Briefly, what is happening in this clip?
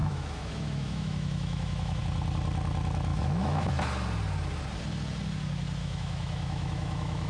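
Brabus-modified 2020 Mercedes-AMG G63's 4.0-litre twin-turbo V8 cold-started in Sport+ mode.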